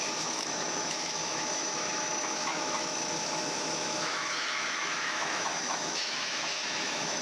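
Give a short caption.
Snack food making machine running steadily: a constant motor noise with a high-pitched whine over several steady lower tones.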